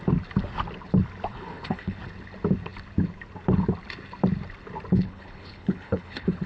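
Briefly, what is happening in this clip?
Choppy water slapping and splashing against a kayak hull and a camera held just above the waterline, in many irregular sharp splashes, over a faint steady hum.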